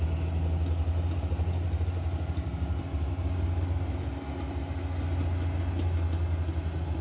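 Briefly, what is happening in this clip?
Komatsu crawler excavator's diesel engine running steadily while it digs.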